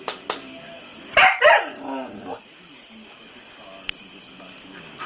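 Siberian Husky puppy giving two loud barks about a second in, trailing into a lower, wavering vocal sound for about a second. A quick run of sharp clicks comes before the barks, and a single click later on.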